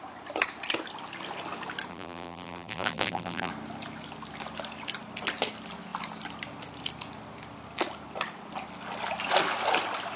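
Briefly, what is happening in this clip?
Swimming-pool water sloshing and trickling as people and a dog move through it.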